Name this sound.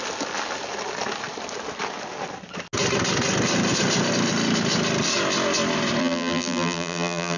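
ATV engine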